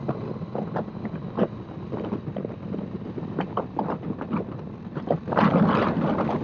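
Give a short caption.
Motorcycle riding at road speed, heard from a handlebar-mounted camera: wind buffeting the microphone over the engine's low running note, with frequent rattling clicks and knocks from the shaky mount.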